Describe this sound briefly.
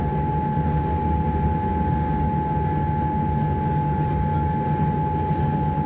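Cabin noise of a Boeing 787-8 Dreamliner rolling out on the runway after landing: a steady loud rumble of engines and wheels.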